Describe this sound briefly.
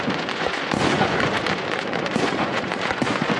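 Aerial firework shells bursting in a dense, continuous barrage of bangs and crackle.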